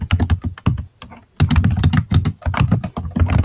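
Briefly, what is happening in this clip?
Fast typing on a computer keyboard.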